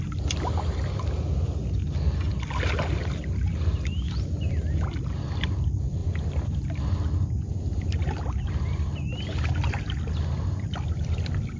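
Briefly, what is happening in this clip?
Water splashing as a hooked catfish thrashes at the surface beside rocks.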